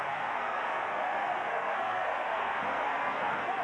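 Large football stadium crowd cheering a home-team touchdown, a steady dense mass of voices with no single voice standing out.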